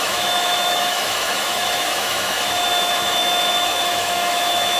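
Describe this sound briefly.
Small electric hand mixer running steadily on a raised speed setting, its beaters whipping a matcha, sugar and hot-water mix into dalgona foam in a glass. The motor makes an even whine over a whirring hiss.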